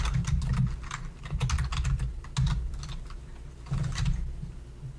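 Typing on a computer keyboard: quick runs of key clicks in short bursts with brief pauses between them.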